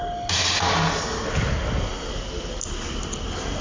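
Elevator hall call button pressed, giving a short steady beep. About half a second in comes a sudden whooshing thump that fades over a second into a low, steady lobby hum.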